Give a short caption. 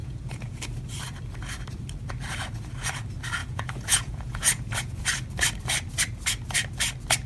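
Metal mesh grille head of a Sennheiser SKM 5000 handheld radio mic being screwed onto the mic body by hand: faint rubbing.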